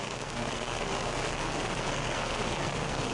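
Steady rain, an even hiss with scattered faint drop ticks, picked up by an outdoor sports-broadcast microphone.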